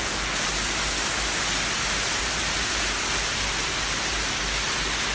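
Churning propeller wash in a passenger boat's wake: a loud, steady rushing of foaming water with a strong low rumble underneath.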